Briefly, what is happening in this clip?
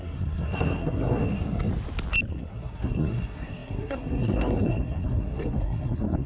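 Wind buffeting the microphone over open sea, with water moving around a kayak hull.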